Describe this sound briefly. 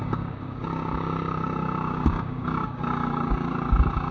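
Go-kart engine running on track, its pitch rising and falling with speed, with a few low knocks and thumps along the way.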